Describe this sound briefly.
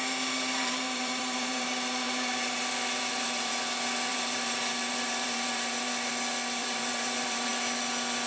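Spindle of a Phlatprinter CNC mill running while its small end mill cuts a fibreglass sheet: a steady whine made of several constant tones over a cutting hiss.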